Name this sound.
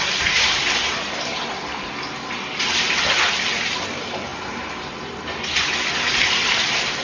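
running water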